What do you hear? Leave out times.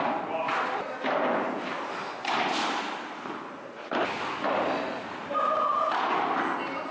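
Padel rally: a ball knocked back and forth with solid paddles and off the court and glass walls, about nine sharp knocks at uneven spacing, each echoing in a large hall.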